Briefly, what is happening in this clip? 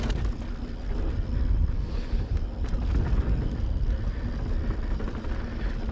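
Mountain bike descending a dirt trail: a steady rush of wind noise on the microphone, with tyre noise and the bike rattling over bumps, and a few sharper knocks.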